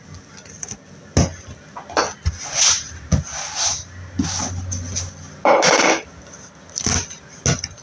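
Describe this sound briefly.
Slime being squished and worked by hand: irregular clicks and small pops coming in clusters.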